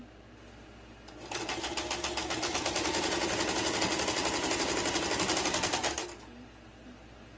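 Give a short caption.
Electric domestic sewing machine stitching at a fast, steady pace, hemming a shirred waistband.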